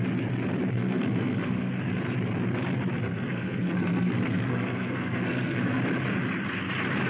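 Steady engine drone of military vehicles, with a low hum and noise under it, on an old newsreel soundtrack. It runs on unbroken across the picture cuts.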